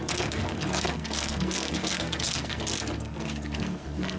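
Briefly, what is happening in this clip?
Nut driver turning a 5/16 screw into a refrigerator's sheet-metal frame.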